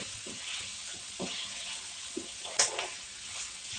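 Fenugreek leaves, onion and green chillies sizzling in oil in a nonstick kadai, stirred with a spatula that scrapes and taps against the pan now and then, with one sharper scrape about three seconds in.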